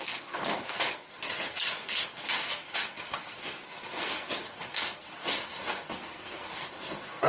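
Scattered faint footsteps and rustling in a small room, then one loud thump near the end.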